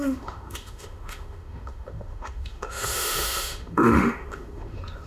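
Chewing and small mouth clicks of people eating spicy chicken wings. About two and a half seconds in there is a long hissing breath, followed by a short, louder voiced sound.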